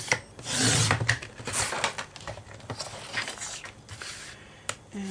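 A sliding paper trimmer cutting a sheet of white cardstock: the cutting head swishes along the rail, then the sheet is slid and handled on the cutting mat. A few sharp clicks, the clearest near the end.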